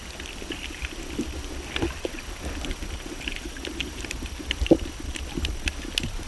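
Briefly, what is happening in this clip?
Water moving around the diving camera.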